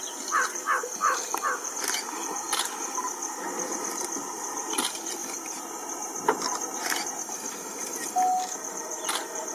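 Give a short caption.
Insects chirring steadily at a high pitch, with scattered sharp clicks and a few quick series of short chirps.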